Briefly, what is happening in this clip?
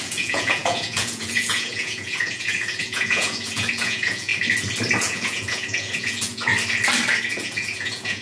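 Hot mustard oil sizzling and crackling in steel woks on a gas stove, a steady hiss with many small pops throughout.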